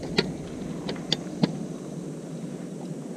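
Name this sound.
fishing tackle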